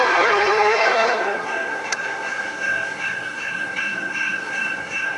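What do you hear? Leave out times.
Amtrak P42DC diesel locomotive's air horn sounding a horn show.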